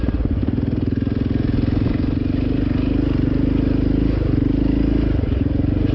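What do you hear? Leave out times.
Yamaha Raptor 700R ATV's single-cylinder engine running hard under throttle.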